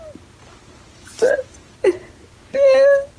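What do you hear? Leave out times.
A cat meowing.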